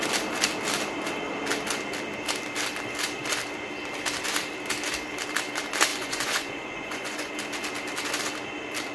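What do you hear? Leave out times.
Rapid, irregular clicking and clacking of a WuQue M 4x4 speedcube's plastic layers being turned during a timed solve.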